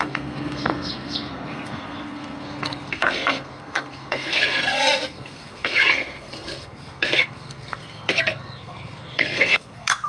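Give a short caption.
Oil heating in a steel wok.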